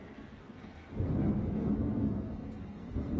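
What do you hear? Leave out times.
Thunder rumbling over steady rain.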